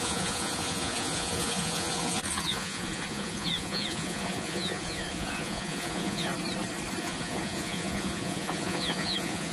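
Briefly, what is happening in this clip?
Water trickling and dripping from a plastic bottle onto plants, over a steady low hum.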